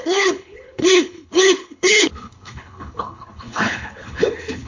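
A toddler blowing into a wooden toy whistle: about five short, loud hoots in the first two seconds, each rising and falling in pitch. Softer baby sounds and low voices follow.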